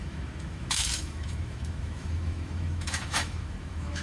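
Hard plastic-and-metal knocks as a laser printer's fuser unit is handled and worked free of the printer frame. There is one sharp knock about a second in, then two quick clicks about three seconds in.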